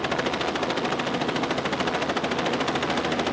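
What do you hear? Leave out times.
Robinson light helicopters flying low overhead. Their two-blade rotors give a steady, rhythmic thudding over the engine noise, and the tone sweeps up and down as they pass.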